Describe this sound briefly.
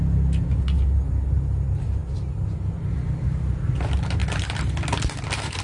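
Small plastic toy vehicles clicking as they are set down on a tabletop.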